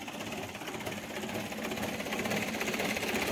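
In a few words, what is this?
tractor engine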